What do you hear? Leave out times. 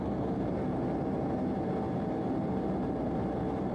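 Steady jet airliner cabin noise in the climb after takeoff: engine drone and rushing airflow, with a few constant hum tones running through it.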